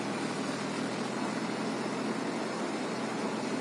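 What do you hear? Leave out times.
Soviet T-55 tank's V-55 V-12 diesel engine running steadily as the tank drives on its tracks over dirt.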